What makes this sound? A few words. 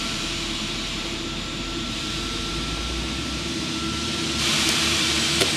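crimping tool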